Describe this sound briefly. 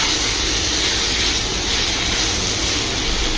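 Chicken pieces and onion masala sizzling steadily in a hot pan of oil while being stirred with a spatula.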